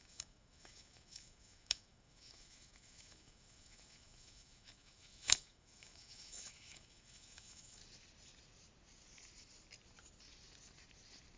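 Rustling of a coiled white USB-C charging cable being unwound by gloved hands, with a few sharp clicks; the loudest click comes about five and a half seconds in.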